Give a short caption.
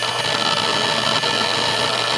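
Seagate Barracuda 9LP ST39173W 7,200 RPM ball-bearing SCSI hard drive spinning with a steady low hum and high whine.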